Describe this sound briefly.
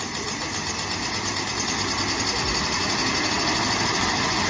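Indian Railways electric locomotive powering up.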